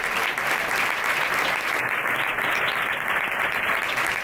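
Audience applauding steadily: many hands clapping at once in a hall.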